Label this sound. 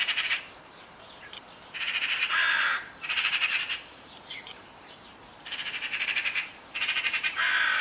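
crow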